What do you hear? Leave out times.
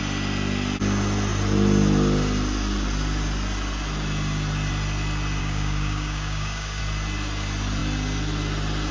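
Dual-action orbital polisher running with a wet foam pad, working fine-cut compound into single-stage paint.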